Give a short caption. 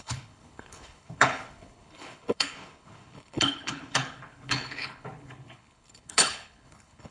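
Metal clinks, knocks and clunks from handling a woodturning lathe's four-jaw chuck and tools while a wooden blank's tenon is set into the chuck jaws.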